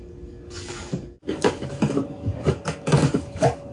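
Scissors slicing through packing tape on a cardboard carton, with the box being handled. From about one and a half seconds in there is a quick, irregular run of crackles and scrapes.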